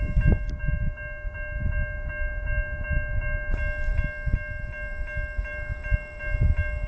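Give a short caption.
Railroad crossing bell ringing steadily, with gusty low rumble on the microphone.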